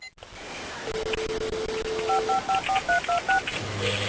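Telephone dial tone, a steady two-note hum about a second and a half long, followed by seven quick touch-tone key beeps as a number is dialed.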